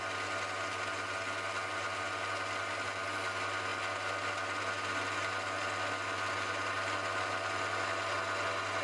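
Small hobby lathe running at a steady speed, with a steady low hum under a higher whine, while its turning tool cuts a white Delrin plastic workpiece.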